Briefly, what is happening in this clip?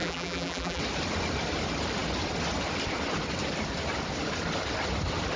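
Heavy rain mixed with small hail falling: a steady, dense hiss with scattered sharper ticks.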